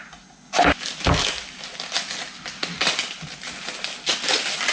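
Two sharp knocks on a wooden cutting board about a second in, then fainter crisp crinkling and tearing as leaves are pulled off a head of iceberg lettuce.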